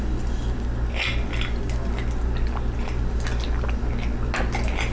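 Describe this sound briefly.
Close-miked drinking from a plastic sports-drink bottle: scattered swallows and wet mouth clicks over a steady low hum.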